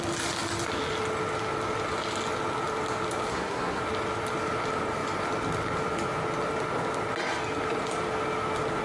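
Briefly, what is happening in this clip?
Egg and toast frying in oil in a pan with a steady sizzle, while a metal spatula scrapes and presses in the pan.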